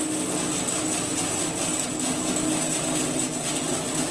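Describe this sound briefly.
Grizzly G0513X2 17-inch bandsaw running steadily as its blade finishes a cut through a log of spalted maple: a constant hum with a thin high whine.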